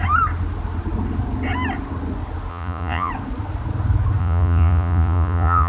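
Newborn kitten mewing: four or five short, thin, high-pitched cries, each rising and falling, spaced a second or more apart.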